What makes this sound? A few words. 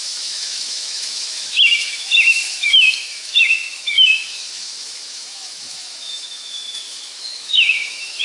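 bird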